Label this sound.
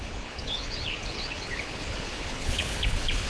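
birds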